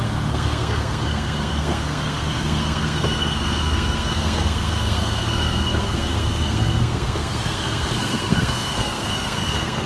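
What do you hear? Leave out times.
2012 Harley-Davidson Forty-Eight's 1200 cc air-cooled V-twin idling steadily through a Vance & Hines aftermarket exhaust.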